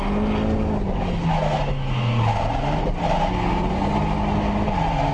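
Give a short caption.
A Nissan S13 drift car's engine heard from inside the cabin, climbing steadily in pitch as the car gets going.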